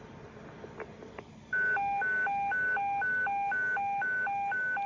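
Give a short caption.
Fire dispatch emergency evacuation alert tone over a fire radio.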